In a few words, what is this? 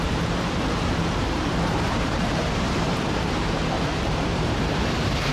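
rain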